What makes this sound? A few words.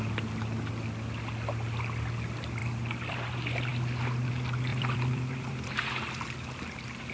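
ocean water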